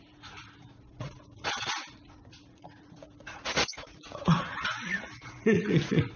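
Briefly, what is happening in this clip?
A toddler eating from a plastic plate with a spoon at a high chair: light clicks and two brief scraping noises over a faint steady hum.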